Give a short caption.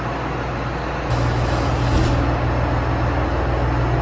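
Tractor's diesel engine running steadily with a low drone.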